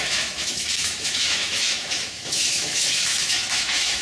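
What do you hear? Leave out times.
Irregular rustling and light tapping sounds.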